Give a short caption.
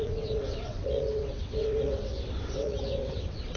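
A dove cooing faintly: about four low, even coos in a row.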